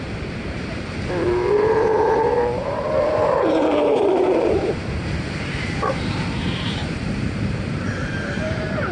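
Sea lions barking: two long, wavering calls between about one and four and a half seconds in, then a few shorter ones, over the steady wash of ocean surf.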